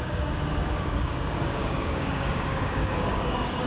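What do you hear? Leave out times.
New York City subway train at a station platform, a steady rumble of wheels and motors.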